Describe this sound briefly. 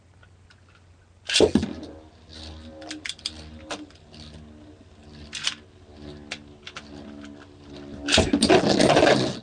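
Beyblade spinning tops (Earth Cetus and Twisted Tempo) launched into a plastic stadium. There are a few light clicks.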